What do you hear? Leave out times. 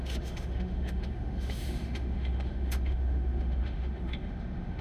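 Steady low hum of an idling truck engine inside the cab, with scattered light clicks of a utensil against a stainless steel bowl and quiet sipping and chewing.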